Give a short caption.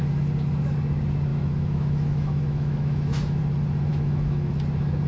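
Steady low diesel engine hum heard from inside a moving vehicle.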